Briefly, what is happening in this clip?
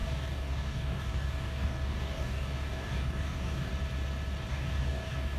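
Helicopter cabin noise in level flight: a loud, steady low drone of rotor and engine.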